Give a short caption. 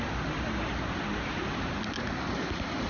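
Steady, unbroken rushing noise of Niagara Falls pouring into the churning water at its base, heard up close from a tour boat.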